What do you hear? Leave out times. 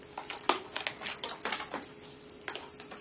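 Cats at play: irregular scratching, rattling and clicks in bursts, busiest for the first two-thirds, as a Siamese cat paws at a cardboard scratcher beside a plastic ball-track toy.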